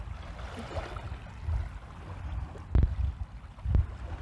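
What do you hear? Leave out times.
Small waves washing over a rocky stone shore.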